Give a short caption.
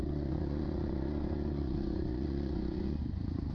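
Honda CRF450X dirt bike's single-cylinder four-stroke engine running under changing throttle on a muddy trail.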